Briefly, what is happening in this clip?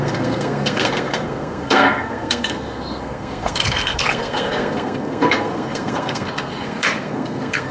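Metal frame parts of a square-tube farm-hut frame knocking and clinking as they are fitted together by hand.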